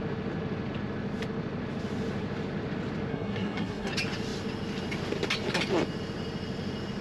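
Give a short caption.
Semi-truck's diesel engine idling, heard inside the cab as a steady hum.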